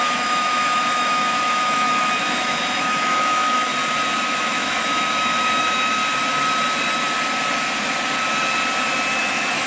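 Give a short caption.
Food processor motor running steadily with a high whine, blending butter-cake batter.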